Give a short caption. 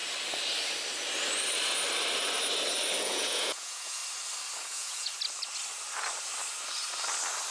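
Steady hissing jet aircraft noise from the runway.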